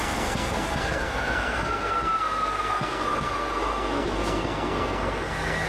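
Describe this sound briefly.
A Sprinter diesel multiple unit running slowly into a platform. Its engine hums steadily and its wheels click over the rail joints.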